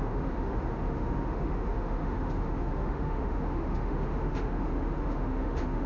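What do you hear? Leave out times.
Steady cabin noise of an Airbus A320 jet airliner in cruise, heard from a window seat beside the engine: an even rush of engine and airflow with a faint steady hum.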